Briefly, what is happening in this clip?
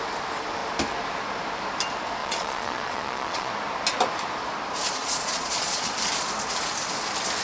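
Sounds of a street toast stall at work.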